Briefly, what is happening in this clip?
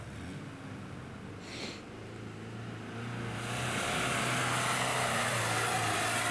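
Off-road SUV engines, Toyota Land Cruiser 100-series, revving hard while climbing sandy slopes, the pitch swelling up and dropping back several times.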